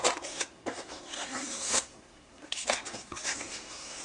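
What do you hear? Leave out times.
Metal putty knife scraping excess drywall joint compound out along the edges of a freshly screwed-in drywall patch: a quick run of short scrapes and taps.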